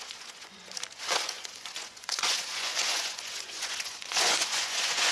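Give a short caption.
Bubble wrap crinkling as it is cut and pulled open by hand, with sharp snaps scattered throughout.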